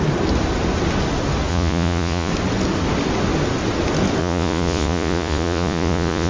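Steady rain falling, a continuous even hiss with a few faint ticks of single drops.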